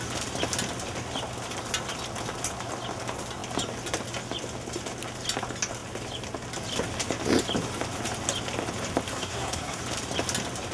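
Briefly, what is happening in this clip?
Hailstones falling steadily in a dense patter, thick with sharp clicks of stones striking hard surfaces.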